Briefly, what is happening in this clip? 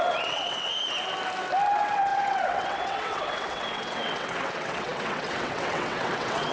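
Spectators in a hall shouting and cheering a fight, with clapping.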